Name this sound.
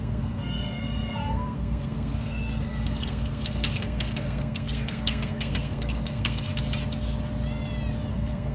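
kitten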